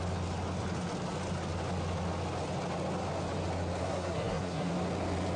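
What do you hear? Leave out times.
Kubota RT120 single-cylinder diesel engine of a converted tracked harvester running steadily under load as the machine crawls through a rice paddy.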